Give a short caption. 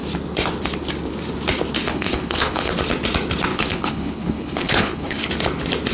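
A deck of tarot cards being shuffled by hand: a run of quick, irregular card clicks.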